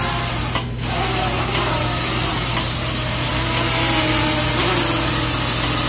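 Syma X11 mini quadcopter's small motors and geared propellers buzzing steadily as it hovers, the pitch wavering slightly with throttle corrections. There is a brief dip about half a second in.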